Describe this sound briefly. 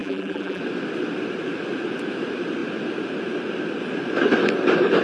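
A flood-swollen river rushing past in heavy rain.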